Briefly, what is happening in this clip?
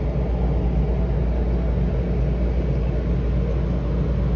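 Steady low rumble of background noise, with a few faint scattered clicks.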